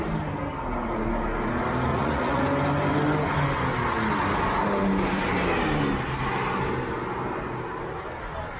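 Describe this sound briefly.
A motor vehicle's engine passing by on the street.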